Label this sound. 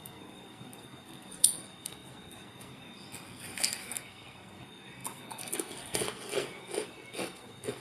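chewing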